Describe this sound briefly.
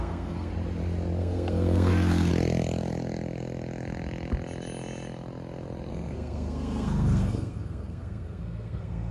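Road traffic passing close by: several vehicles go by one after another, each with an engine hum and tyre noise that swells and fades.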